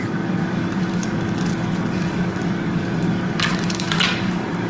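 Steady low background hum, with a few faint clicks and a brief scraping rustle about three and a half seconds in.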